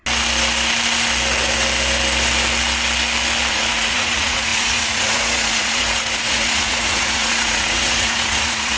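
Electric mixer switched on suddenly and running steadily at one speed, beating eggs until frothy.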